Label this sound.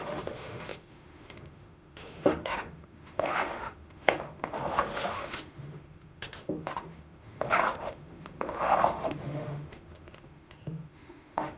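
spoon stirring pot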